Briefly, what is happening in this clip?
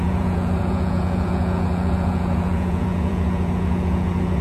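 MP36 diesel passenger locomotive idling with a steady drone while the train stands at the platform.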